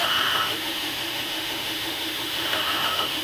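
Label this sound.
belt grinder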